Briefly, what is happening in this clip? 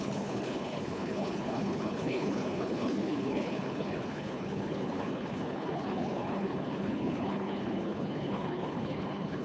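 E7/W7-series shinkansen pulling into a station platform and slowing, its cars running past close by with a steady rushing noise over a low, even hum.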